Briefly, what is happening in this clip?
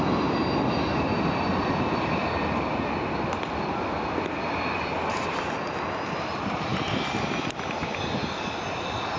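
Airplane engine droning overhead: a steady, loud drone with a faint whine that slowly rises and falls in pitch.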